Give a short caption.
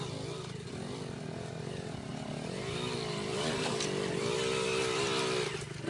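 Dirt bike engines idling.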